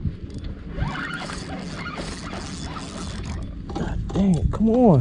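Fishing reel being cranked, a ratcheting mechanical clicking. Near the end come two short, loud calls, each rising and then falling in pitch.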